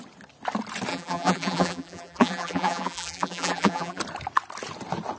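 Muddy, soapy water sloshing and splashing in a basin as a plastic toy gun is moved and scrubbed through it by hand, in irregular splashes.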